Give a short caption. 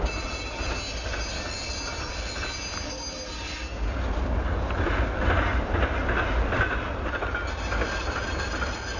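A CSX double-stack container train led by two diesel locomotives rolling slowly through a junction. Steel wheels squeal on the rails in thin, high tones that come and go, over a steady low rumble of engines and cars.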